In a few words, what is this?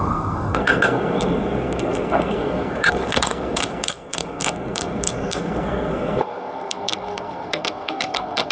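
utensil on colander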